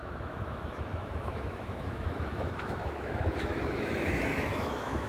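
A city transit bus driving past at close range. Its engine and tyre noise build as it approaches and peak as it passes, about four seconds in, over steady street traffic.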